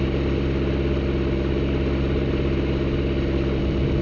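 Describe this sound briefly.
Evektor SportStar light sport aircraft's Rotax 912 flat-four engine and propeller running steadily at low taxi power, an even drone.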